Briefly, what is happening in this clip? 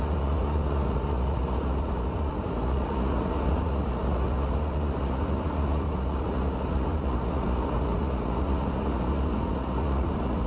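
Steady drone of a single-engine light aircraft's piston engine and propeller, heard inside the cabin in flight, with a deep low throb and a few steady tones over rushing air noise. It holds even throughout with no change in pitch, at constant power.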